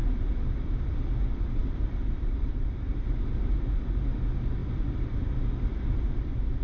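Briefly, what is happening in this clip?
A car driving along the road: a steady, even low rumble of road and engine noise.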